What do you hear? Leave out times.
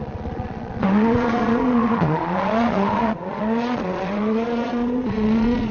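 Race car engine held high in the revs.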